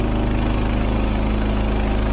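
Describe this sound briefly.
Frontier OS27 portable bandsaw mill's small gasoline engine idling steadily.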